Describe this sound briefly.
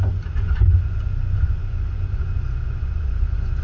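Excavator's diesel engine idling steadily with a low hum, heard from the cab.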